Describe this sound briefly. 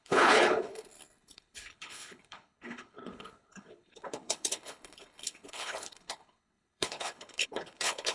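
Plastic guitar pick scraping and prying along the edge of a ThinkPad X230T laptop's plastic trim piece: irregular clicks, taps and short scrapes of plastic on plastic, with pauses between them.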